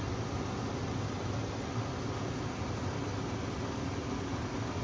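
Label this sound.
car engine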